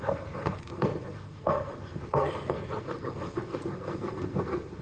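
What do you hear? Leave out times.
A plastic spoon stirring glue in a bowl, knocking and scraping against the bowl's sides.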